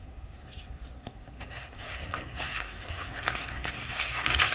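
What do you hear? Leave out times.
Foil sandwich wrapper crinkling and rustling as it is handled and unwrapped.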